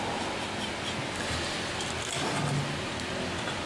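Steady background hiss with a few faint light clicks a little over two seconds in, as a steel transmission band is handled.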